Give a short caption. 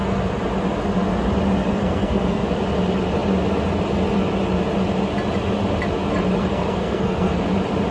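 A machine running with a steady low hum under an even rushing noise, with no change in pitch or level.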